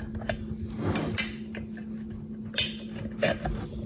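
Needle-nose pliers clicking and scraping against a chainsaw's crankshaft as they work a melted plastic oiler worm gear off it: light ticks with three sharp clicks about a second and a half apart. A faint steady hum runs underneath.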